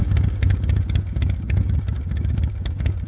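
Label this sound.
motorcycle engine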